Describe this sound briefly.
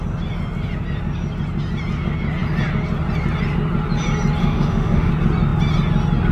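Low, pulsing rumble of a large container ship's engine and propeller as it passes close by, growing louder as the stern draws level. Birds call over it throughout.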